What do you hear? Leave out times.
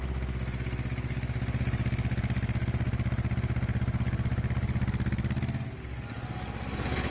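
Ursus C-330M tractor's two-cylinder diesel engine running.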